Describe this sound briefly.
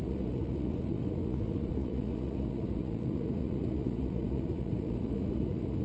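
Steady low rumble of a Boeing 737-800's CFM56-7B jet engines and the airflow over the airframe, heard inside the passenger cabin during the final approach to landing.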